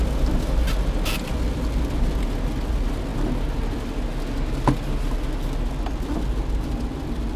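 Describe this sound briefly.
Car driving at about 60 km/h in rain, heard from inside the cabin with the windows closed: a steady low road and engine rumble under an even hiss of rain and wet road.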